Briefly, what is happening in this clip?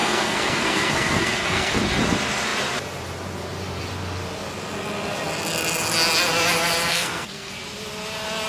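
Racing karts' two-stroke engines buzzing at high revs as karts run past.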